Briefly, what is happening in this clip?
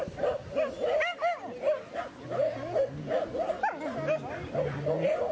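A dog barking over and over in rapid, repeated barks, with people's voices underneath.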